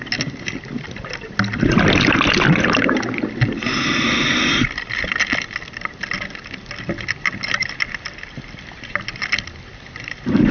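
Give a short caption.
Scuba diver breathing through a demand regulator underwater.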